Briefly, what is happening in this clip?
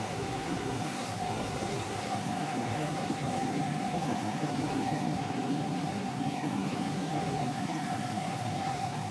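Cessna 172's piston engine and propeller droning steadily, heard from inside the cabin, with one strong steady tone over the drone.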